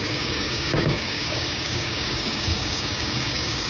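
Chicken marinade sauce poured into a hot pan of roasting carrot and onion, hissing in a steady sizzle as the liquid hits the hot metal and deglazes the pan. Two sharp knocks about a second in.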